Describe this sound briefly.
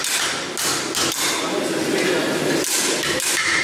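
Blacksmith's hand hammer striking red-hot steel on an anvil, forging javelin heads.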